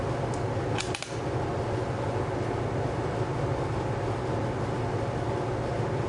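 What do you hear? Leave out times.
.22LR target rifle shots in an indoor range.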